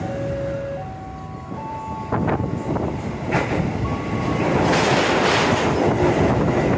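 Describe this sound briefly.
Electric commuter train running on the rails, with continuous rumbling wheel noise.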